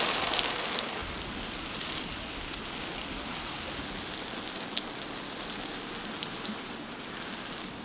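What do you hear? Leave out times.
Water spraying from a garden hose and falling onto soil and plants, a steady hiss.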